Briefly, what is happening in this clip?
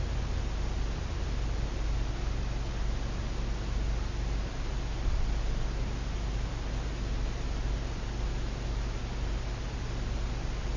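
Steady, even hiss of static-like noise with a low rumble beneath it.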